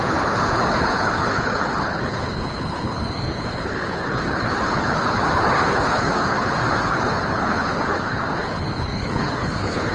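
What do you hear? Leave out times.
Airflow rushing over the onboard camera's microphone on a Bixler FPV model plane in flight.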